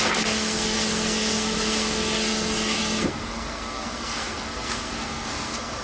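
Motor of a large-format sheet-feed scanner running with a steady hum as it finishes drawing the sheet through, starting with a click and stopping with a small knock about two and a half seconds in. A fainter steady tone remains after it stops.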